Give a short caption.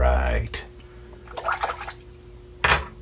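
Merkur 37C slant safety razor scraping through lathered stubble in short strokes, with a man's brief chuckles between them and a faint steady hum.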